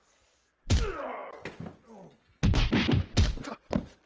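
Blows landing in a staged fistfight: one heavy hit about a second in that rings on briefly, then a quick flurry of five or six thuds near the end.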